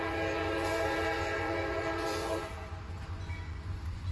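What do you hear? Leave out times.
A diesel locomotive horn sounds a long blast, a short one and another long blast over the low rumble and clatter of passing trains. The heavy rumble cuts off abruptly during the last blast, leaving a softer rumble.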